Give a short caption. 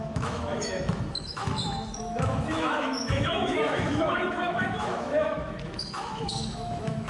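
Basketball being dribbled on a hardwood gym floor during play, with repeated short bounces in a large, echoing gymnasium, over players' voices.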